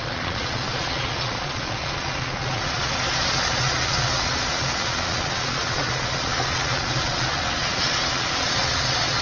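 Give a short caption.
Rui fish steaks sizzling as they fry in ghee and mustard oil in a kadai, turned over with a wooden spatula.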